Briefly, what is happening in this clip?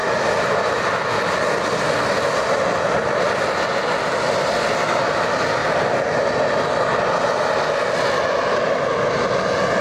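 Sea Harrier jump jet hovering on its Rolls-Royce Pegasus vectored-thrust turbofan: loud, steady jet engine noise.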